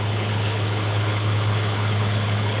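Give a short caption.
Portable Wood-Mizer band sawmill's engine running steadily.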